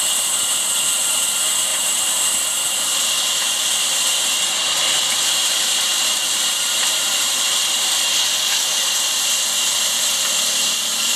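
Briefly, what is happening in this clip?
Large vertical band saw running and ripping lengthwise through a heavy timber beam, a steady high-pitched noise from the blade cutting the wood.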